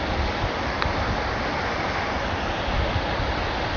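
A river rushing over rocks makes a steady, even rush of water, with wind rumbling unevenly on the microphone.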